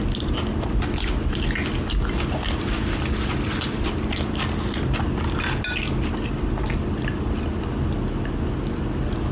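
A person chewing a mouthful of cooked vegetables, with soft wet mouth clicks scattered throughout. A short, sharper clatter comes about five and a half seconds in.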